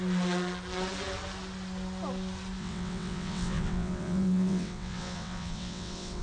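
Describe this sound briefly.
OMP Hobby M2 Explore electric RC helicopter in flight.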